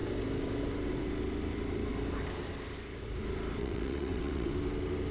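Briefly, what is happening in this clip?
Adventure motorcycle engine running steadily as the bike rides along a dirt track.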